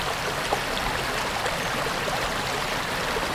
Schleiden, Deutschland - Bach östlich von Vogelsang / Brook east of Vogelsang
Unterhalb von Vogelsang plätschert ein Bach. / Below Vogelsang a rippling brook.
Schleiden, Germany, 23 February 2014